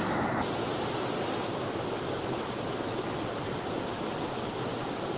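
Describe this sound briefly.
Steady rush of a mountain waterfall, a loud even wash of falling water.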